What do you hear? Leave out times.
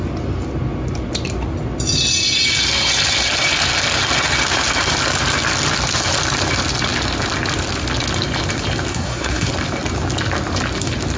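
A few light clicks.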